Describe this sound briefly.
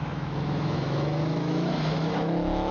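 1967 Plymouth Barracuda's freshly built 340 V8, through headers and mufflers, accelerating.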